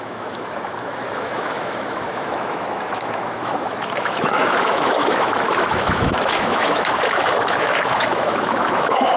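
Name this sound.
waves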